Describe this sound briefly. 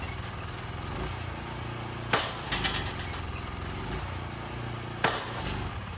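Pile driver on a barge driving a piling.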